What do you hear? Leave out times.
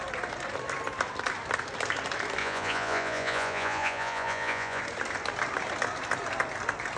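A crowd of people clapping steadily, with a few voices calling out over the applause.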